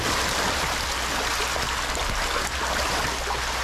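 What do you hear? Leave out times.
A crowded mass of African catfish thrashing at the surface of a shallow tank, giving a continuous churning splash of water with constant small crackles. A man wades through the water and stirs it with a stick. A steady low hum runs underneath.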